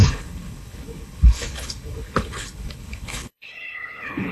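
A short low groan ends a moment in, followed by a quiet stretch with a few faint clicks. Near the end a domestic silver tabby cat gives one drawn-out meow whose pitch falls away at the close.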